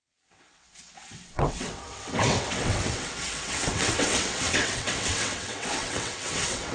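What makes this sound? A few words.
knocking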